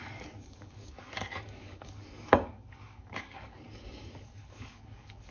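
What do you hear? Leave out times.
Metal fork mashing boiled potatoes and carrots in a plastic bowl: faint, irregular soft squashing and scraping.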